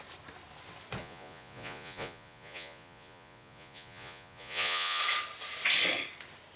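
Window shade being pulled and adjusted: a loud scraping, rattling draw about four and a half seconds in and a shorter one about a second later, after a few light clicks.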